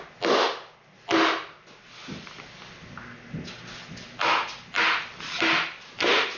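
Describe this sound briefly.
Hand hammer driving nails into a light lumber wall frame.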